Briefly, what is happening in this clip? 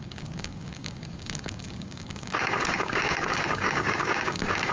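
Wood fire crackling in a wood-fired dome oven: a steady hiss scattered with many small pops.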